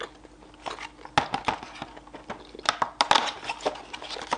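Cardboard advent calendar being handled, its small window flaps pried open with the fingers: scattered light clicks and papery rustles, a few sharper clicks about one and a half seconds in and again around three seconds.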